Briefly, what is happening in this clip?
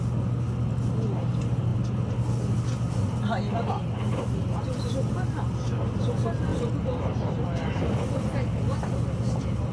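Running noise of a JR West 681 series electric train heard from inside a motor car at speed: a steady low rumble from the wheels and running gear that holds even throughout.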